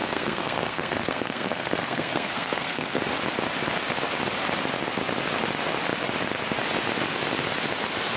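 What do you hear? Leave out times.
Heavy downpour hissing steadily on water and ground.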